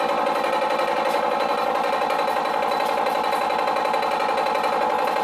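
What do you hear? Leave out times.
Carbide insert face mill on a Bridgeport milling machine taking a facing pass across a steel block.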